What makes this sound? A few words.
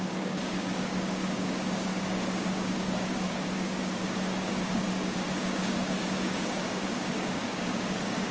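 bulldozer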